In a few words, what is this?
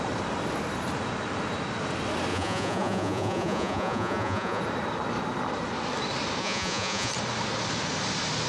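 engine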